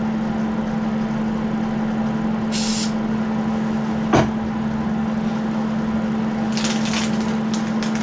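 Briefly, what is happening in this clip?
Brown kraft paper rustling and crinkling in several short bursts as it is handled and folded, over a steady machine hum.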